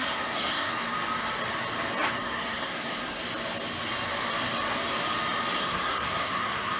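Steady rushing noise like moving air, with a single sharp click about two seconds in.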